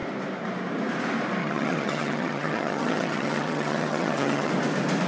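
Subway train running, a steady rumble with no distinct tone that slowly grows louder as it carries through a tiled station passage. A few sharp hits start near the end.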